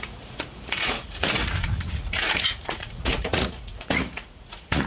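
Knocks, clicks and rubbing of a retrofit window frame being pushed and slapped into its wall opening by gloved hands, busiest and loudest in the middle, with a sharp knock near the end.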